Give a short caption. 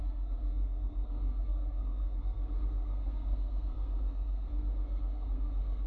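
Steady low wind rumble on the microphone of a camera mounted on a moving e-bike, with a faint steady hum above it.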